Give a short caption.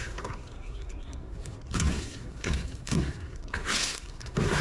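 Hand tools being rummaged and handled in a soft-sided tool bag: irregular clinks, clatters and rustles.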